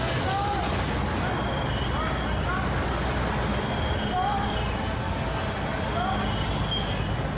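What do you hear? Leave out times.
Steady low rumble of fire engines running at the fire.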